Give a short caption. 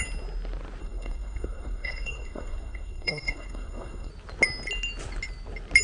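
Hiker's small metal bell jingling in irregular clusters of strikes, each ringing briefly at the same few high pitches, jostled with each step down the trail.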